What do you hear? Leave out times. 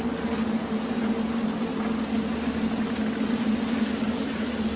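Dark ambient drone: a few low tones held steady over a slow, throbbing low rumble.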